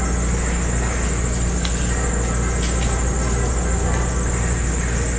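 Trading cards being thumbed through by hand: a few faint, light ticks as the cards slide. Under them run a steady low electrical hum and a thin, constant high-pitched whine.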